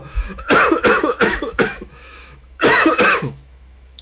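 Man coughing in a fit: a quick run of coughs, then a pause and one last cough about three seconds in.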